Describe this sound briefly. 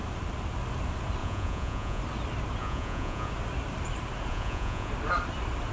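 Outdoor ambience: a steady low rumble.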